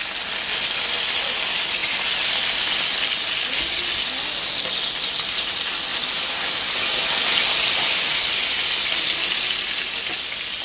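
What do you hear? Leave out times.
Flour-coated cube steaks frying in hot grease in a skillet.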